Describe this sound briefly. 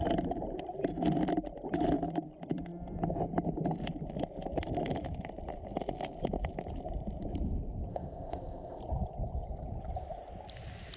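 Muffled underwater sound from a camera submerged in a river.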